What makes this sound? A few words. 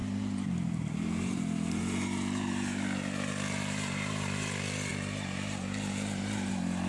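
go-kart engine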